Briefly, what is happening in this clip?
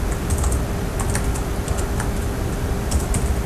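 Typing on a computer keyboard: irregular key clicks over a steady hum.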